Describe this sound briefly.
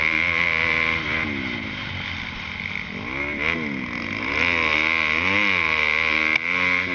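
Honda CRF250 single-cylinder four-stroke motocross engine with a Yoshimura exhaust, ridden hard: the revs climb and drop again and again as the rider accelerates, shifts and rolls off for corners. Heard from the rider's helmet, with a steady high hiss over the engine.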